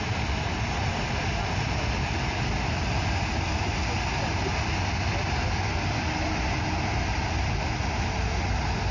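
Steady roar of the Lower Düden waterfall, a large river falling off a sea cliff straight into the sea.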